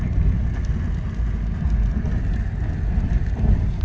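Steady low rumble of a moving passenger train, heard from inside the coach.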